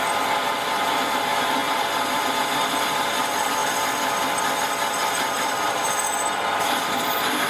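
Metal lathe running under a cut, a steady whine with the hiss of the tool cutting the face of a spinning metal flange. The cutting hiss comes in just after the start.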